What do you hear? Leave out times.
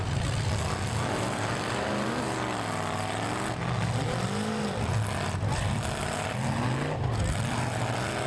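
Several demolition-derby cars' V8 engines running at once and being revved hard, many overlapping engine notes rising and falling as the cars push against each other.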